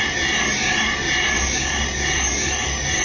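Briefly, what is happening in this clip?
Valve seat cutter turning in a Subaru WRX cylinder head's intake valve seat, making a steady scraping hiss as it blends the seat into the port throat.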